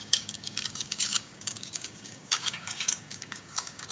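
Aluminium foil crinkling and crackling between the fingers as it is folded and pressed around circuit-board components, masking them against hot-air heat. Irregular quick crackles, with a quieter spell about one and a half seconds in.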